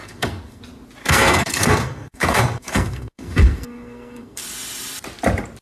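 A vacuum sealer's pump buzzes and cuts off under half a second in. Then come a series of clunks and thuds from built-in kitchen appliance doors and a drawer being opened and shut, with a short steady hum midway.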